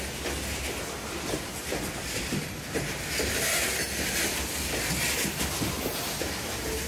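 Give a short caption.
Covered hopper cars of a freight train rolling past close by: a steady rumble with steel wheels clicking over the rail joints.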